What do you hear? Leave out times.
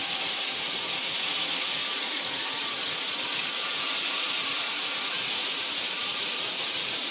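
Grouse pieces frying in oil in a cast-iron skillet, a steady sizzle throughout.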